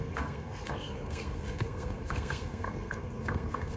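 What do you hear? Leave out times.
Light, irregular taps and pats of hands pressing and flattening small soft dough rounds on an aluminium baking tray, over a faint steady hum.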